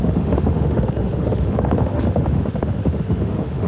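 Steady fan noise, with light clicks and taps as small laptop parts are handled on the desk; one sharper click comes about two seconds in.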